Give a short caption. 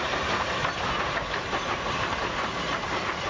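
NGG16 narrow-gauge Garratt steam locomotive hauling a freight train past, with the goods wagons rumbling and clacking over the rail joints.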